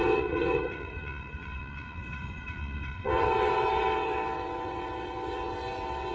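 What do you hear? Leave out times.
Amtrak Texas Eagle's diesel locomotive sounding its horn in five chords, long, short, long, short, long, a playful horn show at the grade crossing.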